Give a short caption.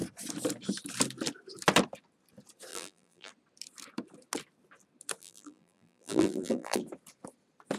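Cardboard scraping and rustling as a shipping case is opened and card boxes are slid out of it, with short knocks and taps at irregular intervals.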